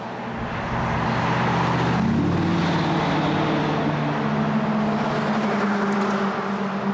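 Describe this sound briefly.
Exhaust of a camouflaged Aston Martin DBX prototype's twin-turbo V8 under hard acceleration.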